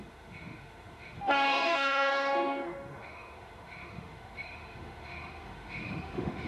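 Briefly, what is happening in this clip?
Air horn of a CSX freight led by an ex-Seaboard SD50 locomotive, blowing a chord of several notes in the grade-crossing pattern: long, long, short, long.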